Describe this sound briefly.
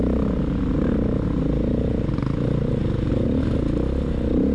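Off-road dirt bike engine running under load, its revs rising and falling with the throttle.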